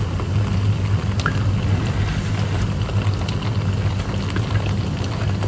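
Spaghetti in thick tomato sauce simmering in a pan, bubbling with scattered small pops over a steady low hum.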